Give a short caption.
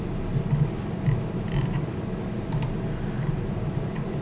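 Computer mouse clicking.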